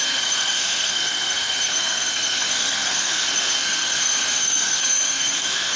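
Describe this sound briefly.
Jet funny cars' turbine engines running at full blast, starting abruptly after a faint opening: a steady high-pitched turbine whine over a loud rushing jet noise.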